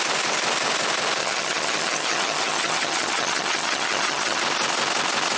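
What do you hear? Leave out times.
Fiber laser engraving the steel face of a sledgehammer head: a continuous, rapid crackle as the pulsed beam ablates the metal.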